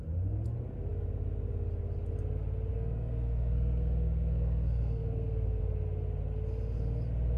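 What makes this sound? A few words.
truck engine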